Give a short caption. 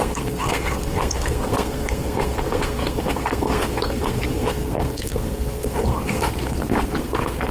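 Close-miked biting and chewing of crisp green apple grapes.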